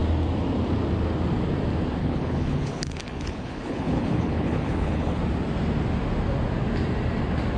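Steady road traffic rumble from nearby streets and the bridge, with a short cluster of clicks about three seconds in.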